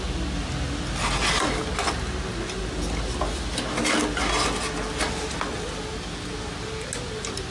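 Clicks and rubbing from wire connectors being pushed onto the terminals of a microwave oven's control circuit board as it is handled, with one sharp click about one and a half seconds in and a few more around four seconds, over a steady low hum.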